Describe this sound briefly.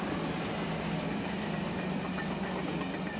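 A Class 373 Eurostar train running past with a steady rushing rumble.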